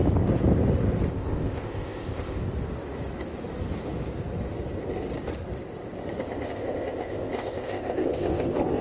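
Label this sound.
skateboard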